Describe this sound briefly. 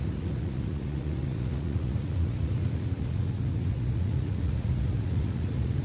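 Detroit Diesel 8V92TA two-stroke turbocharged V8 of a Wanderlodge bus running under way with four new pistons and liners, heard from inside the cab along with road and wind rumble.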